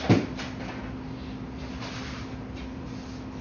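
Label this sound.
broom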